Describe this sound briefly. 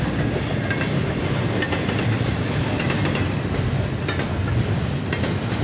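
Double-stack intermodal container train rolling past close by: a steady rumble of steel wheels on the rails with a constant patter of clicks as the well cars' wheel trucks pass.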